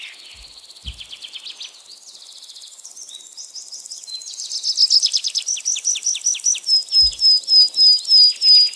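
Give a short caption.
Forest ambience.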